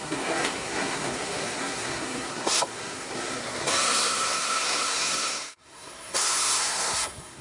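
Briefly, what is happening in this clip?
Factory workshop noise from metalworking machines and power tools, in several short cuts.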